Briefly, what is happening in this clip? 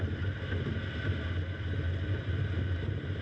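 Car driving slowly on an ice-covered street: steady engine and tyre noise.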